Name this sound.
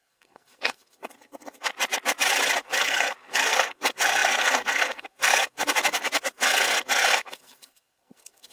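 file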